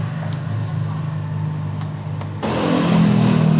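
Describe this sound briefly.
A motor running with a steady low hum.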